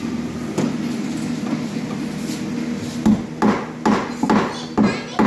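Hammer driving a nail into wood: about eight sharp, evenly spaced strikes, roughly two a second, starting about three seconds in.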